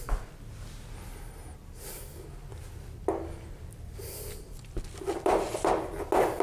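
Writing by hand on a board: faint scratchy strokes, then a quick run of sharp taps about five seconds in.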